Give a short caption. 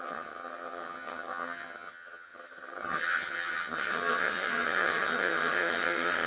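Yamaha YZ85 two-stroke single-cylinder dirt bike engine, heard from the rider's helmet, revving up and down through corners.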